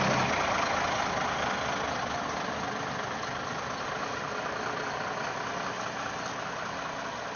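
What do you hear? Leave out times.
A Renault coach's diesel engine running steadily close by.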